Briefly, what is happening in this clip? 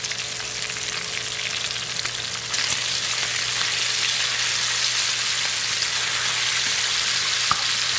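Chopped bacon frying in a pan.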